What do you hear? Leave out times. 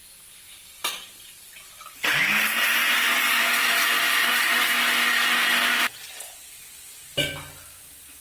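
Electric mixer grinder running in two bursts while grinding spices in its steel jar. Each time the motor spins up quickly and whirs steadily.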